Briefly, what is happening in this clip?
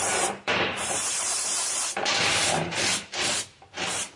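Aerosol brake cleaner spraying onto greasy timing gears and chains to degrease them, in hissing bursts.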